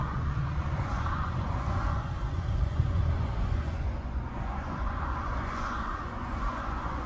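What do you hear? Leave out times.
Road vehicle on the move: a steady low engine and road rumble.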